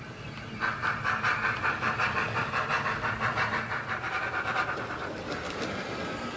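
Steam-locomotive sound from the Howes DCC sound decoder in a Hornby Standard Class 4 '4MT' model, played through a 24mm bass-enhanced speaker in the tender: chuffing with steam hiss at about three beats a second. It grows louder about half a second in and drops back about four and a half seconds in, over the quieter running of the model train on the track.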